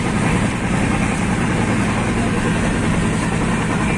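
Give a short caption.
Passenger train running at speed, heard from aboard: a steady loud rumble and rail noise with a low hum underneath.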